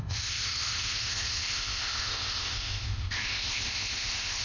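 Cordless electric ratchet running steadily as it backs out a valve cover bolt, stopping briefly and starting again about two-thirds of the way through, over a steady low hum.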